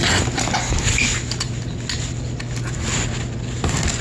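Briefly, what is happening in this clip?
Plastic shipping wrap on a parcel rustling and tapping as it is handled and slit open with a Stanley utility knife.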